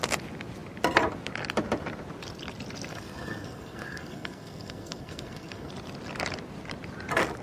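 Milk poured from a cut plastic packet into a blender jar holding chocolate pieces: a steady splashing pour through the middle and later part. Before it, a few crinkles and snips of the plastic packet being cut open, and a couple of sharper packet crinkles near the end.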